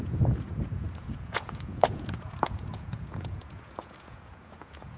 Srem, Zurawia Road - pebble pass
a lazy walk on a windy spring afternoon around apartment construction yards . a pebble tangled between the feet so we kicked it a few times on the road and it eventually ended up in a water drain. a pile of bricks caught my attention. grainy sound of bricks being slid against each other. deep in the background Sunday ambience of the town - kids playing serenely, ambulance darting across, motorcycles roaring...
Srem, Poland, 20 April 2014